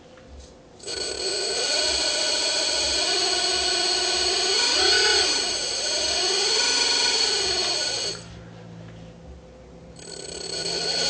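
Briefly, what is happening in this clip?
Electric hydraulic pump of a Kabolite 336 1/16 RC hydraulic excavator whining as the boom, arm and bucket are worked. It cuts out and starts again several times as the sticks are let go and pushed, and its pitch bends up and down with the moving load.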